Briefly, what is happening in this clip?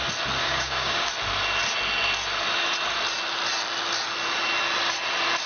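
Cordless angle grinder with a flap disc grinding the freshly cut end of steel square tubing smooth.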